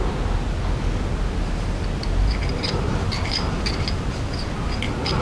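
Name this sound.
cleaning rod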